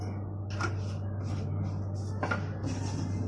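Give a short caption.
Scattered soft clicks and clinks of steel kitchen containers being handled.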